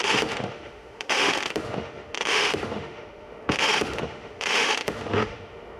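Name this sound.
firework cake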